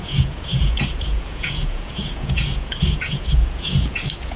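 Watercolour brush stroking across paper: a quick, irregular series of short, soft, scratchy swishes, about two or three a second.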